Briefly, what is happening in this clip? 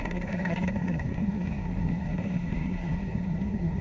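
Sportfishing boat's engines running steadily, a continuous low drone with water washing at the stern.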